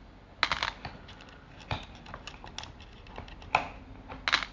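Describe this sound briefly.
Wooden base-ten place-value blocks (thousand cubes and hundred squares) and bead bars being stacked back into wooden trays: irregular clicks and knocks of wood set on wood.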